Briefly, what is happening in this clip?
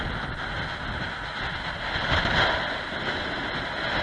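Wind rushing over the camera microphone.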